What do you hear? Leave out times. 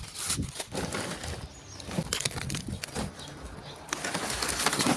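Handling noise from a plastic air-cooler body being moved about on a heap of rubble and plastic sacks.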